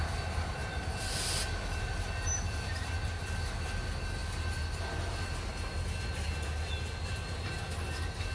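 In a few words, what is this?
freight train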